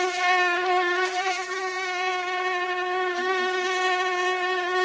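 Mosquito wing whine: a steady, high buzz whose pitch wavers slightly.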